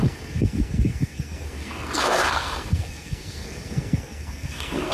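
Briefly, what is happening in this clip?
Small waves of a calm sea lapping onto a sandy beach.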